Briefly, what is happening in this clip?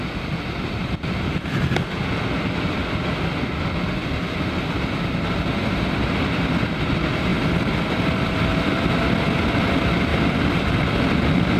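Daelim Daystar 125cc V-twin motorcycle running at road speed, its engine mixed with a steady rush of wind and road noise.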